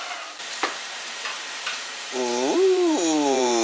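Young baby vocalizing: one long drawn-out coo that starts past the middle, rises and falls, then slides slowly down in pitch. A faint click comes just under a second in.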